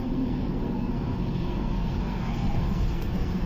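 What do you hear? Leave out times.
Steady engine and road noise from inside a moving vehicle, a low even rumble with a faint hum.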